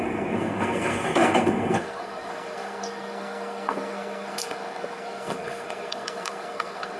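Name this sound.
plastic containers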